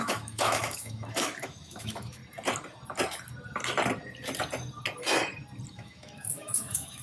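Raw Bombay duck (bombil) fish being tossed and squeezed by hand in a plastic colander, making irregular wet squishes and drips, roughly one or two a second.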